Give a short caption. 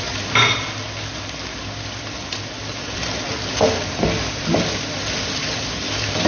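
Shrimp, sausage and vegetables sizzling in a wok while a wooden spatula stirs them through.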